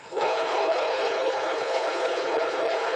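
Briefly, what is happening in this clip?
Nickel Plate Road 765, a 2-8-4 Berkshire steam locomotive, sounding its steam whistle in a long, long, short, long pattern, the standard grade crossing signal, as it approaches.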